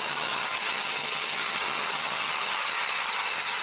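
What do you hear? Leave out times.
F-22 Raptor's twin jet engines running at taxi power: a steady high turbine whine over a constant rushing noise.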